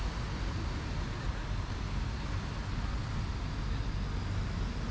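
Steady city street traffic: buses and cars running along the road beside the pavement, a continuous low rumble with no distinct events.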